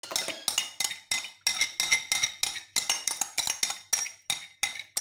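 Metal spoon beating yogurt in a plastic bowl: quick clinks and knocks against the bowl, about four a second, with a faint metallic ring.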